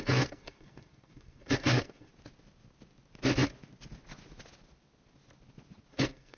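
Industrial sewing machine running in short bursts, about five, each under half a second, stopping between them as the fabric is repositioned under the needle.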